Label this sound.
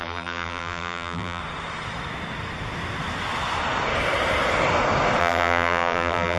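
jet engine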